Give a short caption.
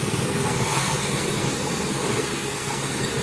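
Pressure washer running, its high-pressure water jet hissing steadily against a mud-caked tractor's wheels and body.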